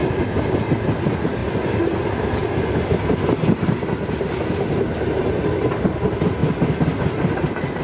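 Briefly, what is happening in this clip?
Freight train of open-top gondola wagons rolling past close by, its wheels clattering steadily on the rails.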